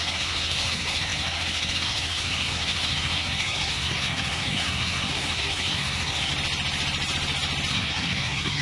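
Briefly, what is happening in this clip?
Band sawmill running steadily, its blade sawing lengthwise through a dry, rotten log, with a constant motor hum under a bright hiss of the cut.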